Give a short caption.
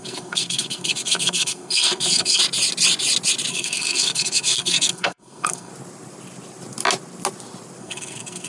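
Ohuhu brush marker's felt brush tip rubbing on coloring-book paper in runs of quick back-and-forth strokes with short pauses, and a few sharp ticks as the tip is set down or lifted.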